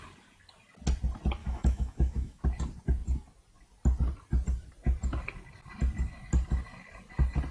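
Computer keyboard key pressed over and over, about two to three taps a second with a short pause partway through. It is the F8 key stepping through a VBA macro one line at a time.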